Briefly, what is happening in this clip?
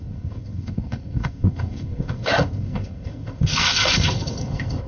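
Knife cutting ham into strips on a plastic cutting board: a few separate taps of the blade on the board.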